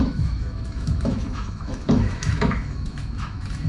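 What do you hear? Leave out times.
Scattered knocks and clunks of metal parts being handled in a car's engine bay.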